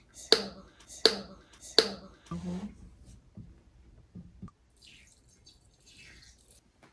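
Sharp clicks and small knocks from a bottle and mixing bowl being handled as slime activator is poured. Three crisp clicks come about three quarters of a second apart, followed by a few fainter clicks and soft rustling.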